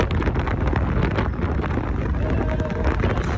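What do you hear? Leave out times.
Wind buffeting the microphone of a moving vehicle, a steady rushing with frequent crackles over a low rumble.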